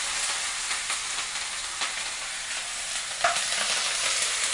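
Curry leaves sizzling and crackling in hot sesame oil in a kadai, a steady frying hiss with scattered pops and one louder pop about three and a half seconds in.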